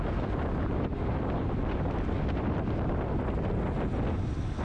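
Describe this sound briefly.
Wind rushing over the microphone of a camera moving at cycling speed: a loud, steady rush.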